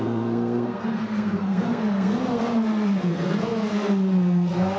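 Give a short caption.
A Mitsubishi Lancer Evolution rally car's turbocharged four-cylinder engine revs up and falls back through its gear changes as it passes.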